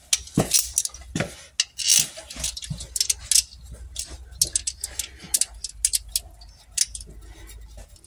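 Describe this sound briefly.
Irregular metallic clicks, clinks and knocks of timing gears and a wrench being handled at the front of a VW EA888 2.0 TSI engine.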